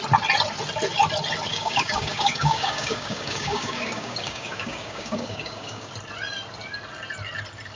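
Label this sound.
pouring liquid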